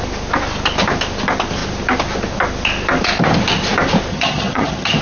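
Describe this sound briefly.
A table tennis rally.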